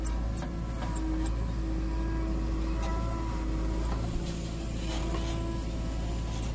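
JCB 3DX backhoe loader's diesel engine running steadily under load, with a whine from the hydraulics that starts and stops several times as the digging arm works.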